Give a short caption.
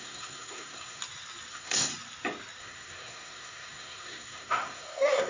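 Metal spoon scraping and knocking against a two-handled metal wok while stirring a fried ridge gourd peel temper, in scattered sharp clicks and scrapes.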